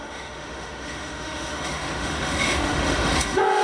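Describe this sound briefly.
Horn of Illinois Central 2700, a GE C44-9W freight locomotive, sounding a multi-note chord at a grade crossing.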